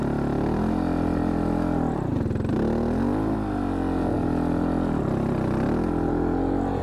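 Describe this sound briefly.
Honda Monkey 125's single-cylinder four-stroke engine running under changing throttle as it is ridden.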